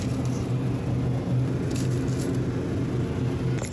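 Steady low hum of supermarket background noise, with a couple of faint light clicks from handling groceries.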